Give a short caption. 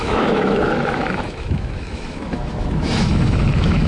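Mountain bike riding fast down a dirt singletrack: wind buffets the microphone over the rolling tyres.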